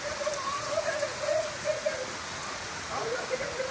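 Heavy rain falling steadily, a constant hiss of drops on the ground, with a person's voice faintly wavering under it in the first half and again near the end.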